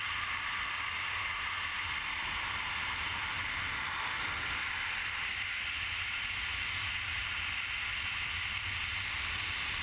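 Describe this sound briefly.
Steady rushing freefall wind on a skydiver's camera microphone.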